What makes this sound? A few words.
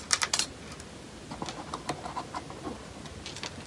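cardboard box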